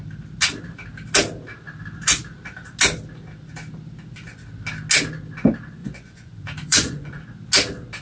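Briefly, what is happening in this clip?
LULA universal magazine loader stripping 9mm cartridges one at a time out of a Springfield Hellcat magazine.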